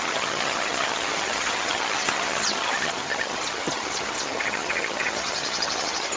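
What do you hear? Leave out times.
Shallow rocky stream running steadily over stones, with a few splashes and knocks scattered through it from bare feet wading in the water.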